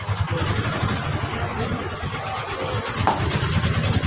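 A vehicle engine running steadily, a low continuous rumble.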